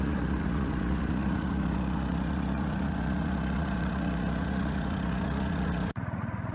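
Small wooden river boat's engine running steadily while the boat moves under power. About five and a half seconds in, the sound cuts off abruptly and a lower, quickly pulsing engine note takes over.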